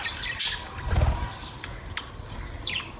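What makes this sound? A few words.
budgerigar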